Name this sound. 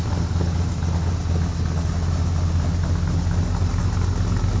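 truck engine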